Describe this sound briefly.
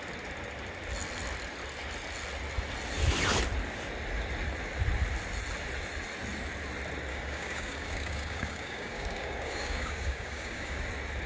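Fishing reel ratcheting as the angler plays a hooked steelhead, line reeled in and pulled against the drag, over a steady hiss and a low rumble.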